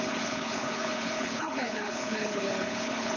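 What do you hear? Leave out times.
Kitchen stand mixer's motor running steadily at high speed, its wire whisk beating eggs in a stainless steel bowl.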